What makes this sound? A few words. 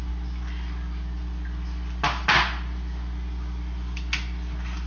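spoon and bowl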